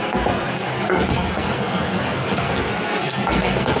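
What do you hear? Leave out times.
Wooden spatula stirring thick cake batter in a steel pot, with a few light clicks where it knocks against the pot.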